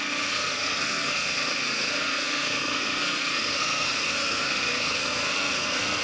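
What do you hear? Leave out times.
Kawasaki KLR650's single-cylinder four-stroke engine running while riding a dirt track.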